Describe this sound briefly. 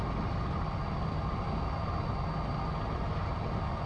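Kirovets K-700 tractor's diesel engine running steadily under way, with a newly fitted turbocharger.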